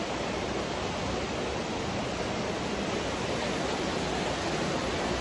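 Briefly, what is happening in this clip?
Ocean surf breaking and washing up a sandy beach, heard as a steady, even rush.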